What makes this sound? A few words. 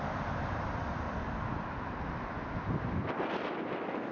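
jet airliner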